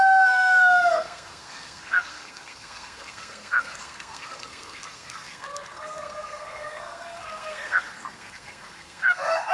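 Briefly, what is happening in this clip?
Farm fowl calling.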